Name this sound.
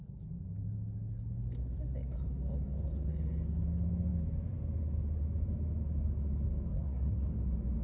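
car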